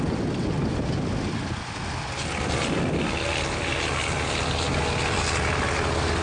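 Vintage tractor engines running steadily, a low continuous hum.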